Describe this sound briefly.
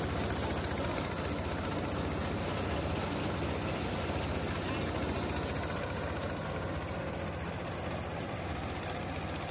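Portable rice thresher running steadily under load, its small engine driving the threshing drum through a long belt: a constant low engine hum under the rushing noise of rice straw being threshed and blown out.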